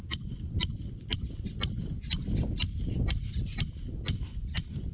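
A hammer striking the head of a large steel bolt, driving it into the ground: a steady run of about eleven blows, two a second, each with a short metallic ring.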